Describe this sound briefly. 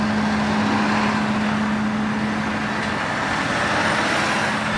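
Diesel engines of a Volvo FMX tipper truck and a Claas Lexion 8800 combine harvester running steadily as the truck drives over the stubble.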